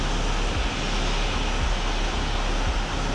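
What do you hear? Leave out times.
Jet engine noise from a Boeing 737-800 with CFM56-7B turbofans, a steady, loud, even rush at a constant level, with irregular low thumps underneath.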